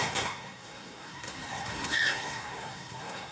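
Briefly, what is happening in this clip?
Pet finch in a wire cage, its wings fluttering.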